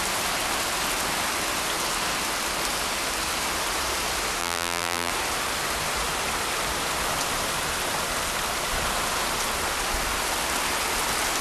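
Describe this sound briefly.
Heavy rain pouring steadily: a dense, even hiss with a few louder drips standing out.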